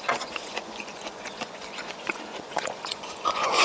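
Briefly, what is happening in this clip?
Close-up eating sounds: broth slurped from a wooden spoon, chewing, and the wooden spoon and chopsticks clicking against the clay pot and dishes in short, irregular bursts.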